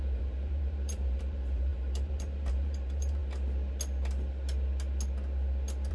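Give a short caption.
Daedong D500 tractor's diesel engine running steadily, with scattered light clicks over the hum.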